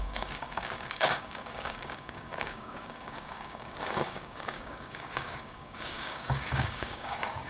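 A thin protective plastic bag crinkling and rustling in fits as a router is slid out of it, with one sharp snap about half a second in.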